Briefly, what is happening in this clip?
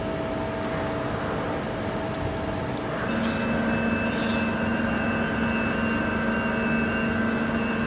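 Steady machine-shop hum of CNC milling machines running, with a low drone and a thin high whine.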